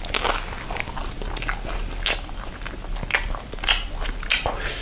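A man biting into and chewing a piece of stuffed garlic bread dipped in basil pesto dip, close to a clip-on microphone. The chewing comes as irregular, sharp, wet clicks and crunches, several a second.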